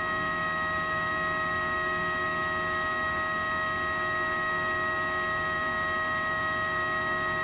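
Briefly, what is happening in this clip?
Service fan running at a constant speed. It makes a steady whine of several fixed pitches, strongest in the upper-middle range, over an even rush of air, with no change in speed or level.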